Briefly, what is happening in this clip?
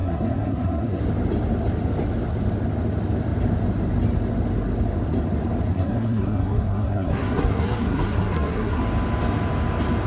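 Rajdhani Express passenger coaches rolling past with a steady rumble of wheels on rail.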